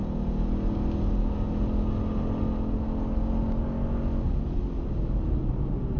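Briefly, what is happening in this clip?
Chevrolet Camaro SS's 6.2-litre V8, heard from inside the cabin at track speed. Its pitch rises and falls again and again as it accelerates, lifts and shifts through the corners, over steady wind and road noise.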